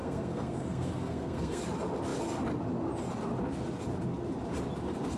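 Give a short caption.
Narrow-gauge railway carriage running on the rails.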